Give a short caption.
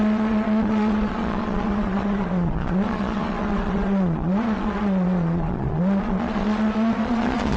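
Renault Clio rally car's four-cylinder engine heard from inside the cabin at full attack, held high in the revs with quick dips and rises at each gear change and lift.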